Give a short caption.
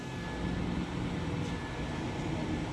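Volvo EW205D wheeled excavator running its diesel engine and hydraulics while the material-handler boom and grapple lift and swing a load, with steady tones that change pitch as the boom moves.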